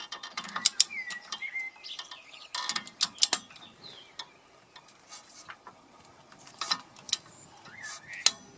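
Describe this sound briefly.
Ratcheting torque wrench tightening a brake caliper bolt: runs of rapid ratchet clicks on the back-strokes, with single clicks in between. Birds chirp faintly in the background.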